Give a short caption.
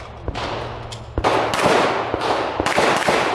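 9mm pistol fired in rapid strings of shots during a practical shooting stage, each string echoing across the range.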